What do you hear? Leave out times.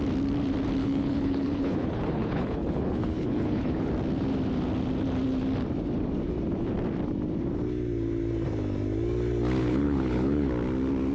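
KTM 500 EXC single-cylinder four-stroke dirt bike engine running hard at racing speed.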